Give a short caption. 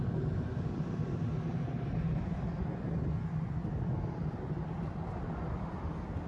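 Street traffic on a wet road with wind buffeting the microphone.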